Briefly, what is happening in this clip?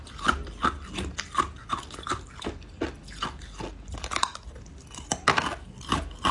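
A person biting off and chewing pieces of a slab of hard ice: a steady run of sharp cracks and crunches, with louder bites now and then.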